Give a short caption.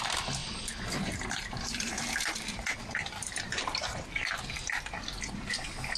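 Prague Ratter puppies eating dry kibble from a stainless steel bowl: irregular crunching and small clicks of kibble and teeth against the metal.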